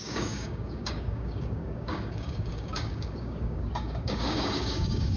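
Cordless drill-driver spinning screws out of a rooftop unit's sheet-metal access panel in several short runs, the longest and loudest near the end, over a steady low rumble.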